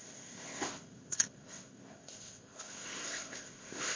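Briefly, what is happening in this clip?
Hands squeezing and pressing thick slime in a glass bowl: an uneven run of sticky clicks and small pops as trapped air bursts.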